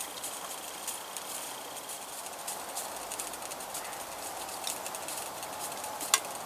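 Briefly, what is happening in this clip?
Steady faint background hiss.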